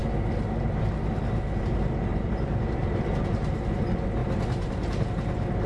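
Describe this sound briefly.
Scania K94UB bus underway, heard from inside: its Scania DC9 9-litre six-cylinder diesel running steadily through the ZF automatic gearbox over a deep road rumble, with a thin steady high whine and frequent small rattles and clicks.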